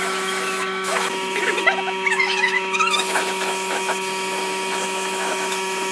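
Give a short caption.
Steady electric motor hum with a buzzy ladder of overtones, as the chair is sprayed with finish from an air-fed spray gun.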